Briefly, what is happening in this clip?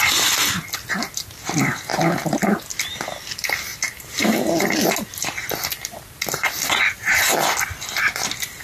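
An old cat eating wet cat food from a metal bowl noisily.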